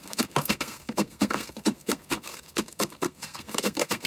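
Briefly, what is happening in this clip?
Hands kneading and squeezing slime: a fast, dense run of sticky pops, clicks and crackles.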